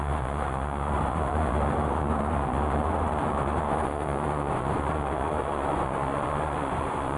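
Steady low rumble with a deep hum underneath, a little louder in the middle.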